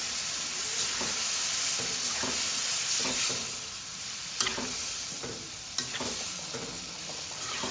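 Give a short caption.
Fish and spice paste frying in a steel wok, a steady sizzle, while a metal spatula stirs and scrapes against the pan.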